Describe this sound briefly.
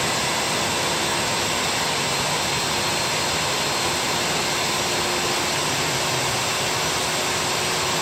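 Wall-mounted Milwaukee core drill running steadily, its core bit cutting into the concrete wall. A loud, unchanging motor-and-grinding noise with a faint steady whine.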